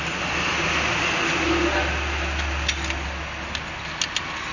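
Steady low mechanical hum, stronger through the middle, with a few light metallic clicks as a socket wrench is worked on a bolt.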